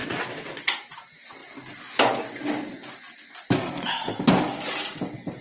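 Knocks and clatter of objects being handled and moved about, about five sharp sounds roughly a second apart.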